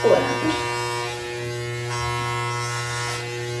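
Corded electric hair clippers with a guard running with a steady hum while blending the hair at the nape of the neck.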